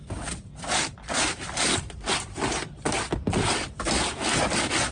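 Broom bristles sweeping a truck's floor carpet in quick, repeated scraping strokes, about three a second.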